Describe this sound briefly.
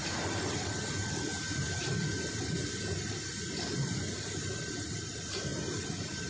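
Industrial bubble-type vegetable washing machine running: water in the tank churns and splashes steadily as the air-bubble generator and spray nozzles agitate the seaweed, with a thin, steady high whine from the machine over it.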